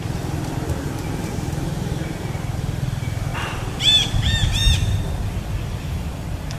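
Three short, high-pitched animal calls in quick succession about halfway through, each rising and then falling in pitch, over a faint steady low hum.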